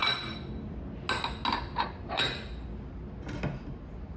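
Ceramic bowls clinking as they are nested and stacked together: a quick cluster of ringing clinks at the start, another run of clinks between one and two and a half seconds in, and a faint clatter near the end.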